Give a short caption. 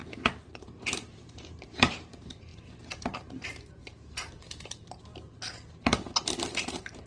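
Plastic Pyraminx Diamond twisty puzzle being turned by hand: a string of irregular clicks and clacks as its pieces are twisted.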